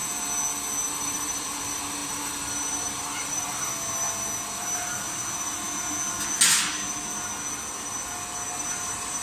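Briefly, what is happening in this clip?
Steady noise of a running WPC decking profile extrusion line: a constant hiss and hum carrying several steady high-pitched tones.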